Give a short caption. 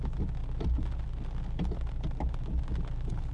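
Lada Niva engine running low and steady inside the cabin, with rain ticking irregularly on the roof and windscreen.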